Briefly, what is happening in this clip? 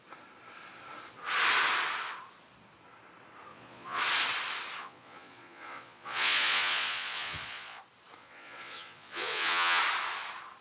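A man breathing hard through his mouth while exerting himself in a core exercise.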